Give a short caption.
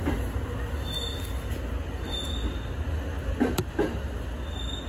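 Electric commuter train running, heard from inside the driver's cab.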